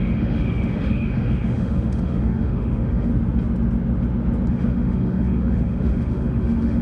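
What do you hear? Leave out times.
Steady road and engine rumble inside a moving car's cabin.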